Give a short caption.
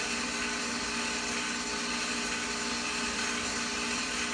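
Home-movie film projector running: a steady motor whir with a constant hum under it.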